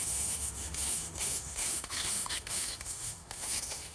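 Wire brushes scraping and scrubbing loose cement and dirt off an old concrete bed, in quick, irregular back-and-forth strokes.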